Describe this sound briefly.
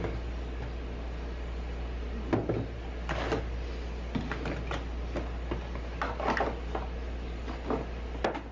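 Steady low hum and hiss of pots boiling on a gas stove.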